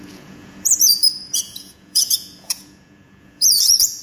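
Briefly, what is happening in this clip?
Infant banded leaf monkey giving high-pitched squeaky calls with quick up-and-down pitch glides.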